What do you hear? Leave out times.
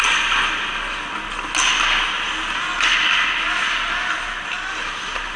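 Ice hockey play in an arena: skate blades scraping and hissing on the ice, with a handful of sharp clacks of sticks and puck.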